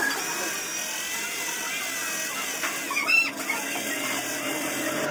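Cordless drill running, its bit boring a hole into a drawer front, with a steady, slightly wavering motor whine. The sound cuts off suddenly near the end.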